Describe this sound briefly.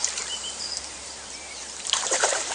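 Shallow river water splashing and sloshing in several separate bursts as a hooked brown trout thrashes and is drawn into a landing net by a wading angler, over the steady trickle of the stream.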